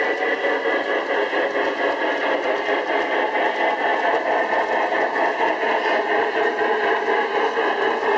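A large-scale garden-railway model steam locomotive and its train of flatcars rolling steadily along the track, the wheels running on the rails with a faint steady motor-and-gear whine.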